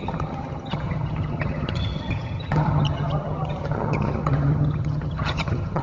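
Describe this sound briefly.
Indoor volleyball play.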